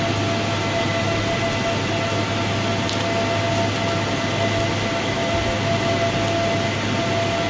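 Steady whooshing hum of the cooling fans in a telecom equipment shelter, with a few constant tones over it and one faint click about three seconds in.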